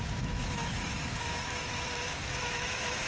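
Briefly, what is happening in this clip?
Electric motor and gears of an RC4WD Trail Finder 2 scale crawler truck whining as it drives, over a heavy steady noise like rain.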